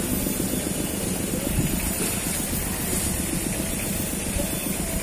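Wind buffeting the microphone: a steady, irregular low rumble with a constant high hiss over it.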